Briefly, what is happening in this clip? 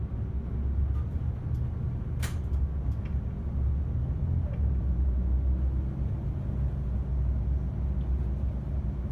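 Volvo city bus heard from inside at the front.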